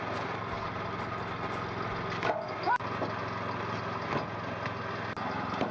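Homemade flywheel log splitter, a heavy spinning steel disc with a splitting wedge, running with a steady hum while logs pushed against it split with a few sharp cracks.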